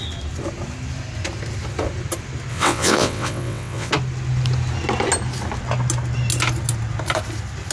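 Small metal clinks and knocks of a worm-drive hose clamp being handled and slipped onto a rubber intake hose, with two louder knocks about two and a half seconds in.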